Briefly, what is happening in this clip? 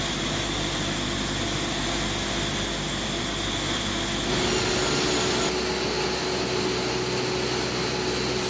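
Horizontal band saw cutting lengthwise through a log, a steady loud sawing noise.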